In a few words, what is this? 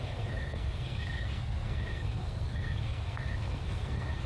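cricket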